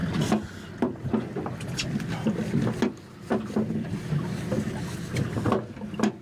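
Boat engine idling with a steady low hum, under scattered sharp clicks and knocks at irregular moments.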